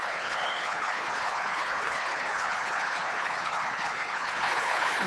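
Large audience applauding, the clapping growing louder about four and a half seconds in.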